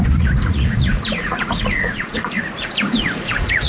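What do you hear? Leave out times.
Wild birds chirping.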